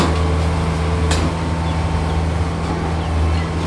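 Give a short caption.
Hitachi Zaxis 48U mini excavator's diesel engine running steadily as the arm and bucket dig, with a higher hum that comes and goes.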